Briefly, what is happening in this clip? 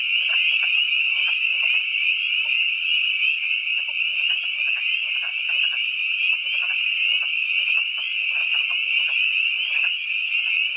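Dense chorus of spring peepers, a continuous mass of high peeps, with many short, lower calls of wood frogs scattered through it.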